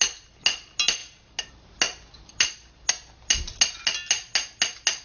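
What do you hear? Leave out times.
Small hammer tapping a freshly cast silver bar to chip off its crust of flux.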